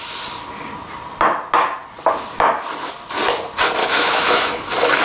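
Dry Rice Krispies cereal poured into a ceramic bowl with a faint rustling hiss, then a metal spoon stirring it into sticky marshmallow mixture, with several sharp clinks of the spoon against the bowl and a rustle of cereal.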